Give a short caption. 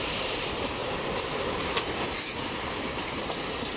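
Several diesel locomotives working past at close range: a heavy, steady engine rumble with the rattle of running gear on the rails.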